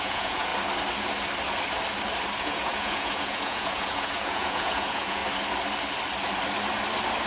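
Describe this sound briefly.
Water rushing and swirling steadily in a strong whirlpool vortex, with a faint low hum underneath.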